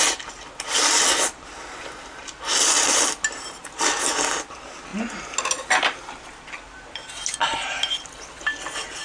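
Ramen noodles and broth slurped from a bowl, three long slurps in the first few seconds, followed by lighter clicks of chopsticks against the bowl.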